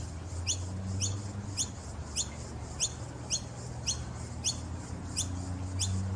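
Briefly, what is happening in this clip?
Noisy Miner fledglings calling.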